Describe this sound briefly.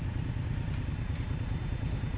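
Indian FTR1200's 1203cc V-twin engine running steadily as the motorcycle rolls slowly at low speed, heard from the rider's seat as a loud, even low sound.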